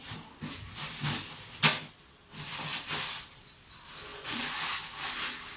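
Toilet paper being pulled off the roll, torn and crumpled in the hands: a series of separate papery rustles, a sharper tear about two seconds in, and a short crisp snap near the end.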